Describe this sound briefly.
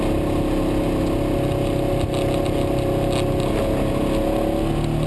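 Side-by-side UTV engine running while driving along a dirt trail, heard from inside the cab; its pitch steps up and down several times as the engine speed changes.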